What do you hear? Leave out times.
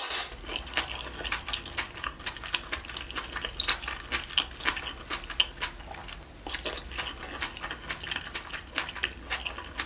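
Close-miked chewing of instant ramyeon noodles.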